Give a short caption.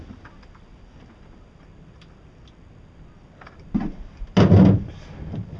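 Handling knocks while working on wiring under a solar panel frame.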